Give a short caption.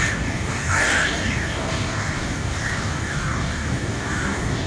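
Birds calling now and then.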